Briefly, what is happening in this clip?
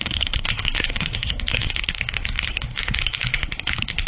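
Continuous typing on a Bakeneko65 mechanical keyboard with Lavender linear switches, a keycap sound comparison.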